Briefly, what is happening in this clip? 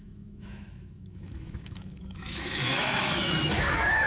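Horror-film soundtrack: a low rumble.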